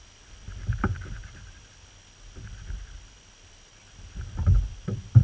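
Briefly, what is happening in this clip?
Irregular low thumps and knocks through a plastic kayak's hull as the angler shifts and works the rod and reel.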